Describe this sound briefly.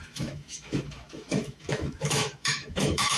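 Screwdriver working the screw of a metal cable connector in a steel ceiling box, loosening it: a quick, irregular run of small metallic clicks and scrapes.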